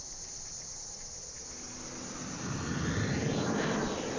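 A jet airliner passing overhead, its engine noise swelling to a peak about three seconds in, over a steady high chirring of insects.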